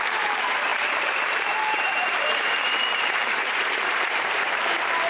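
Auditorium audience applauding steadily.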